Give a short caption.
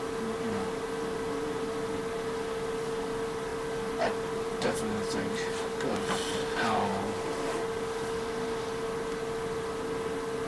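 A steady hum with a single constant tone, unchanging throughout.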